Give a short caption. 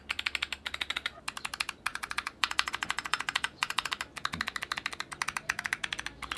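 Typing on a Keychron Q1 mechanical keyboard with a polycarbonate plate, fitted with clicky Chosfox & Kailh BOX Arctic Fox click-bar switches: a fast, continuous stream of sharp clicks with brief pauses.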